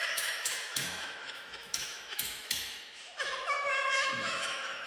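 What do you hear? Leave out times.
Irregular knocks and thuds with raised, excited voices.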